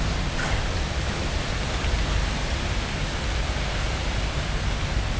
Loughborough Junction, London, UK - summer storm london 2.30 AM
lying listening to a summer storm at half past 2 in the morning on World Listening Day 2014
Roland R-09HR, electret stereo omnis out an upstairs window onto back gardens in S London
18 July 2014, ~03:00